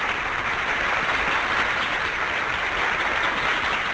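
A large crowd applauding: dense, steady clapping that fades out near the end.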